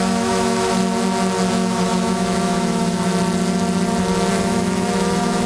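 Multirotor drone's electric motors and propellers running with a steady, multi-toned hum, with small flickers in pitch as the motor speeds adjust.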